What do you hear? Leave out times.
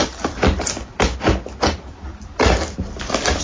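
Knife slitting the packing tape and cardboard of a parcel: a series of irregular sharp clicks and cracks.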